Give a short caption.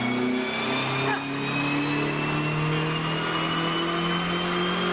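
Mazdaspeed Miata's turbocharged 1.8-litre four-cylinder run hard on a chassis dyno.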